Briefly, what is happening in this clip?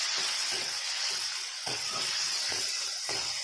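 Marinated chicken frying and sizzling in masala in a kadhai, being stirred, with repeated scrapes against the pan at irregular intervals.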